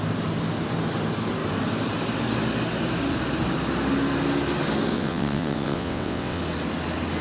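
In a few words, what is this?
traffic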